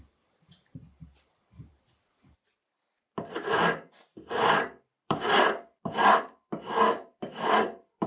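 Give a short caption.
Hand tools working a wooden axe handle: a few faint clicks.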